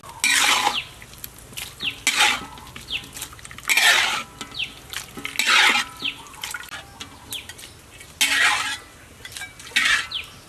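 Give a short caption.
Metal ladle scraping and knocking against a steel wok as squid and pig tongue are scooped out into a plastic colander.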